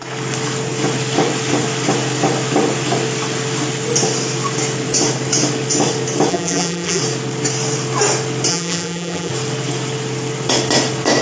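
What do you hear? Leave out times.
Ground spices (chilli and turmeric) sizzling in hot mustard oil and ghee in a metal kadai while a metal spatula stirs them, scraping and tapping against the pan.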